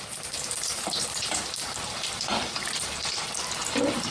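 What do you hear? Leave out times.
Spring rolls deep-frying in medium-hot oil, a steady crackling sizzle.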